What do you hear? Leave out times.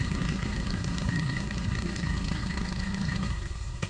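Yamaha 25 hp two-cylinder four-stroke outboard idling steadily in neutral on flushing muffs, its newly replaced water pump pumping cooling water.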